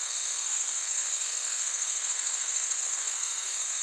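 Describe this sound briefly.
Steady, high-pitched chorus of insects such as crickets, an unbroken shrill trill that holds at an even level throughout.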